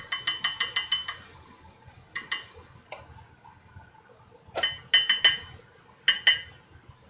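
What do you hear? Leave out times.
Tableware clinking.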